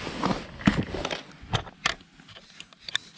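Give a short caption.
A hand rummaging through a plastic tackle box: small zip-top bags crinkling and jig heads clicking against the tray.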